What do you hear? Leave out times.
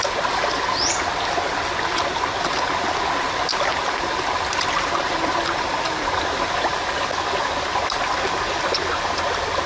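Steady rushing noise like running water, with a faint steady tone and scattered sharp clicks at irregular intervals.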